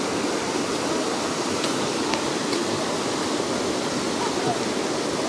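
River water rushing steadily through a rocky gorge, a constant loud hiss with no break.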